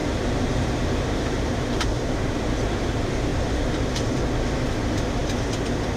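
Steady rushing noise of airflow and engines on the flight deck of a Boeing 737-400 on final approach with flaps 30. A few faint clicks sound about two seconds in, again about four seconds in, and three times between five and six seconds in.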